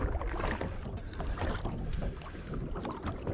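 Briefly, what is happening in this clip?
Water splashing and lapping beside a small boat as a small jewfish is brought to the surface and taken by hand, with wind on the microphone.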